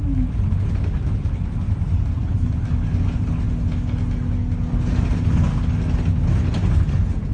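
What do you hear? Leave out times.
Inside an Alexander Dennis Enviro200 single-deck bus under way: the diesel engine and drivetrain drone steadily over road rumble and body rattles.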